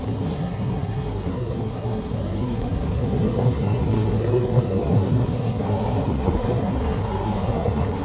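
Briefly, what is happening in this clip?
Kawasaki Heavy Industries C151 train's GTO-VVVF traction inverter and motors whining as the train accelerates, heard inside a motor car.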